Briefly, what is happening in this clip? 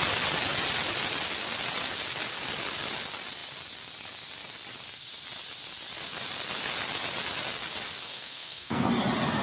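Aluminium pressure cooker venting steam through its open vent pipe with the weight lifted off, releasing pressure after cooking.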